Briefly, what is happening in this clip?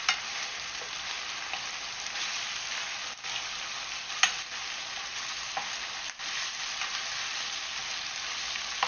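Beef liver strips with sliced green peppers and garlic sizzling steadily in oil in a frying pan, stirred with a wooden spoon, with a few sharp taps along the way.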